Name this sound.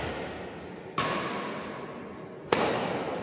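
badminton racket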